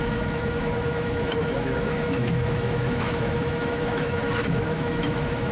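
Restaurant room noise: a steady hum of fixed tones over a low rumble, with faint background voices and one sharp click about three seconds in.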